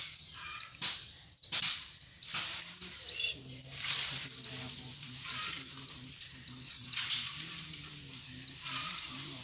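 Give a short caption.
Bird chirps.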